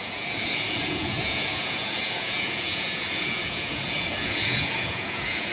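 Steady hissing machine noise from automated welding equipment running, with a low rumble underneath and small swells in level but no distinct clicks or beats.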